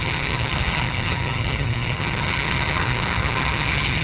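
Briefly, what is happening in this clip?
Engine and wind noise through the open door of a small high-wing jump plane.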